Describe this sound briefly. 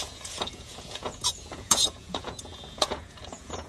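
Slotted metal spatula scraping and clinking irregularly against a kadai while stirring grated coconut into sautéed mint leaves.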